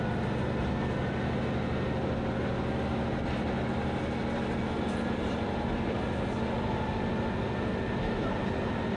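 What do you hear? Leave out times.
Mizushima Rinkai Railway MRT300 diesel railcar running.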